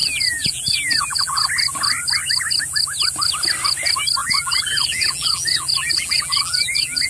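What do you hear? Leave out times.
Wild birds chirping and whistling in many short, quick calls over a steady, rapidly pulsing insect trill.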